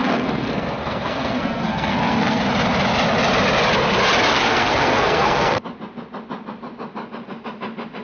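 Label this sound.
steam locomotive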